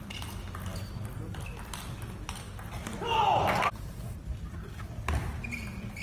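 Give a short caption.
Table tennis rallies: a plastic ball clicking off the bats and the table in short, quick strokes.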